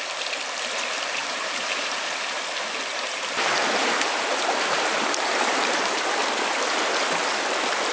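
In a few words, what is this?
stream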